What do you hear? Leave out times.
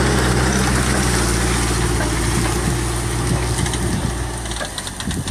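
Claas Celtis 456 RC tractor's diesel engine running steadily under load while pulling a mounted reversible plough.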